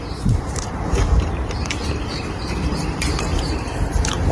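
Leaves and twigs of a mulberry bush rustling, with scattered light clicks, as berries are picked by hand, over a low rumble on the microphone. A single low bump about half a second in.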